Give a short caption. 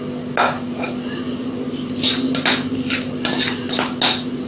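Spatula scraping and tapping against a bowl while cake batter is poured out.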